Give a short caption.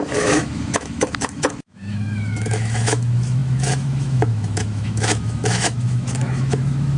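Apple snail egg clutch being crushed and scraped under a rod, a fast run of crackling pops and scrapes.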